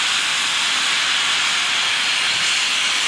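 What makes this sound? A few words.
steam locomotive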